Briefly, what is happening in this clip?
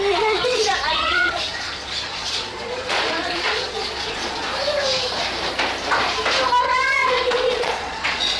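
Children's voices talking and calling out, several overlapping and high-pitched, with no clear words.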